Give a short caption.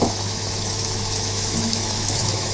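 Bhatura dough deep-frying in hot oil in a kadhai.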